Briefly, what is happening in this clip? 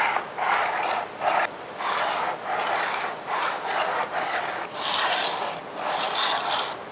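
Hand-held abrasive block rubbed back and forth along a steel kitchen knife blade during sharpening.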